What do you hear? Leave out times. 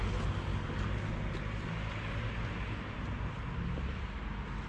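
Street ambience.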